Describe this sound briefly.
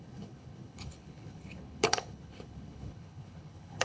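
Hard plastic Lego Duplo track pieces and bricks set down and pressed onto a plastic baseplate.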